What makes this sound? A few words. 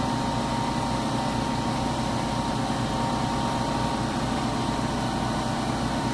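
machine hum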